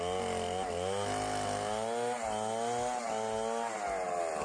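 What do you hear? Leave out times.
Two-stroke chainsaw ripping a log lengthwise into planks.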